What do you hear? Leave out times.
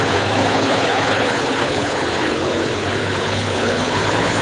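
A pack of dirt late model race cars running at racing speed around a dirt oval. Their V8 engines make a loud, continuous drone that swells several times as cars pass the near turn.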